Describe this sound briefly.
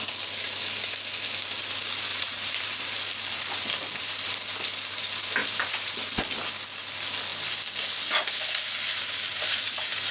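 Salmon and sliced potatoes sizzling in a non-stick frying pan while being stirred with chopsticks: a steady frying hiss, with scattered sharp clicks and scrapes as the chopsticks knock against the pan.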